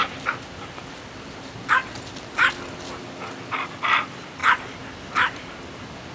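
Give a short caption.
A dog whimpering in short, high sounds, about a dozen of them spaced unevenly.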